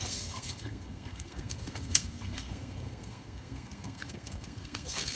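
A ferret and a dog scampering over dry grass: faint rustling and patter of paws and bodies, with short rustling bursts near the start and about five seconds in, and one sharp tap about two seconds in.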